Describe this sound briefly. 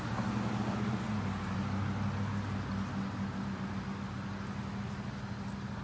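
Road traffic: vehicle engines running with a steady low hum that shifts in pitch a few times, over general traffic noise.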